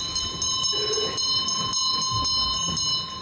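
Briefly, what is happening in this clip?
Continuous metallic ringing, a bell rung rapidly without pause: several steady high tones held throughout over a fast, even rattle.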